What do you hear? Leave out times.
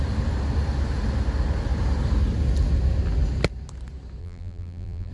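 A car driving, heard from inside the cabin: a steady low rumble of engine and road noise.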